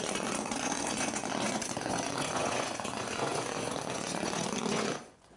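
Fizz yo-yo spinning and rolling along a hard floor on its string, a steady whirring noise that starts abruptly about half a second in and stops shortly before the end.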